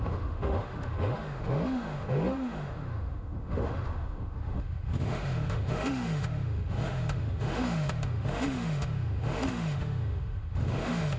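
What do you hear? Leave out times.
Honda VFR 800's 800 cc 90° V4 engine revved in repeated throttle blips, the pitch rising and falling over and over. It pops a little on the overrun, like a backfire.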